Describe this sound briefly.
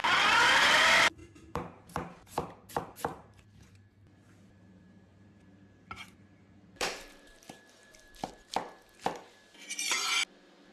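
Kitchen food-preparation sounds.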